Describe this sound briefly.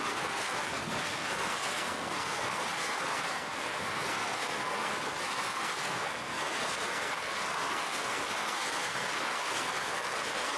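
Wind buffeting the microphone and water rushing past the hull of a sailboat under way, a steady hiss with frequent short surges.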